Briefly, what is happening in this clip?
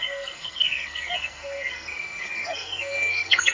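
Small birds chirping and whistling, with short calls throughout.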